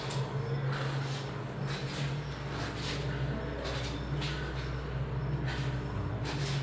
Altstadt-Nord, Köln, Deutschland - Cologne, Museum Ludwig, machines by Andreas Fischer
Inside the museum in the basement area - during an exhibition of sound machines by artist Andreas Fischer. Here a room with a big metal shelf in the center. On the shelf are placed a bigger number of small motors that start to move and rattle triggered by the visitors motion. In the backgound the sound of other machines and visitors.
soundmap nrw - social ambiences, topographic field recordings and art places